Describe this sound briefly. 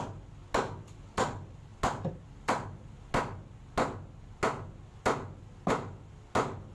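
Steady hammering.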